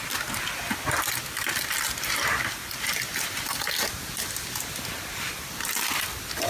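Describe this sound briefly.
Thin plastic bag crinkling and rustling in irregular bursts as a kitten plays with it.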